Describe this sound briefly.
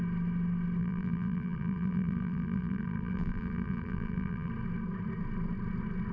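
Engine of the vehicle carrying the camera, running steadily at cruising speed under wind and road noise, with a held engine note and no gear changes or big revs.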